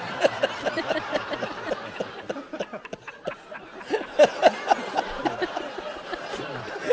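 Laughter from a TV studio audience and panel, with a man laughing close to the microphone. It is loudest around four to five seconds in.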